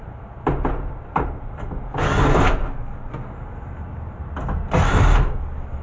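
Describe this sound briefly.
Cordless drill-driver backing screws out of a VHS player's sheet-metal case.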